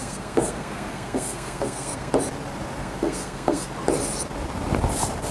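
Stylus writing on an interactive whiteboard screen: short scratchy strokes and light taps, one or two a second, as a chemical structure is drawn, over a steady low hum.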